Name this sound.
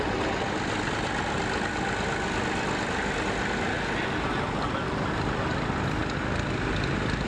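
tractor engine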